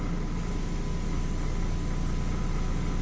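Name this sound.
machine hum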